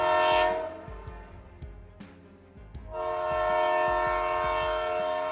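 Diesel locomotive horn sounding a short blast, then a long held blast starting about three seconds in, over a low steady rumble.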